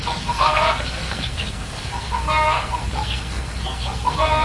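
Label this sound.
bird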